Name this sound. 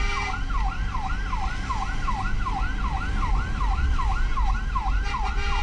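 siren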